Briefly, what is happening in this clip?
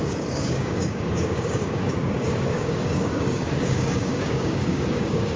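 Loaded railroad flatcars rolling past, steel wheels on rail with a steady clatter, and wheel flanges squealing at times on the curve.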